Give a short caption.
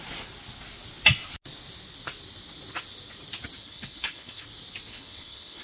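A steady high hiss with irregular rustling and scraping noises over it, louder in a few bursts, and two very brief dropouts.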